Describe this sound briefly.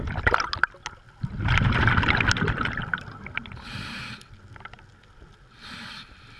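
A scuba diver breathing underwater through a regulator.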